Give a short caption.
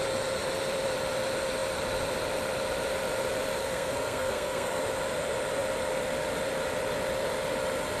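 TIG welding arc on stainless-steel tubing: a steady hissing buzz with a humming tone.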